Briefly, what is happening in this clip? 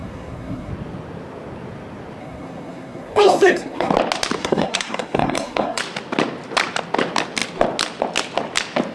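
Stepping.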